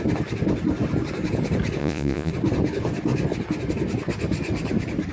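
A white eraser block scrubbed rapidly back and forth over the smooth Oro Legacy leather of a Red Wing moc toe boot, a dense run of short rough rubbing strokes. It is rubbing off indigo colour transfer (crocking) from selvedge denim.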